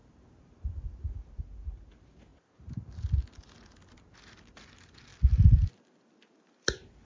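A paper memo pad being handled and its pages fanned. Three low rumbles of air and handling on the microphone come with a light paper rustle, and a sharp click sounds about six and a half seconds in.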